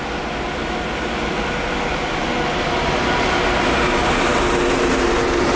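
ICE high-speed train passing: steady rolling rumble of the coaches on the rails, with a humming tone that grows louder in the second half as the power car goes by.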